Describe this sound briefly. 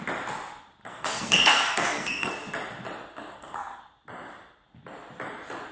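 Table tennis ball being struck by rackets and bouncing on the table in a fast rally of sharp, ringing clicks.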